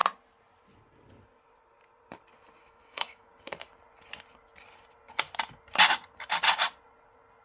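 Sharp plastic clicks and crackles as an empty plastic soda bottle is pushed upside down into a 3D-printed plastic stand and turned on the printer bed, a few single clicks at first, then a dense run of crackling near the end. A faint steady hum runs underneath.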